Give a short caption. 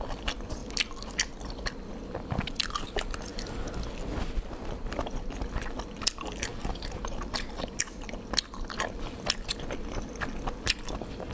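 Close-miked eating of sea snails in spicy sauce: sucking the meat out of the shells and chewing, with many short sharp mouth clicks throughout.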